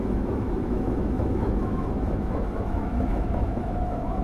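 Interior running noise of an unrenovated Osaka Yotsubashi Line 23 series subway car in motion: a steady, loud rumble of the train running on the rails, with a faint steady whine underneath.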